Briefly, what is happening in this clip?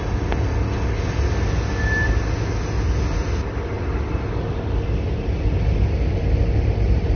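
A freight train's cars rolling steadily past on the track, a continuous low rumble of wheels on rail.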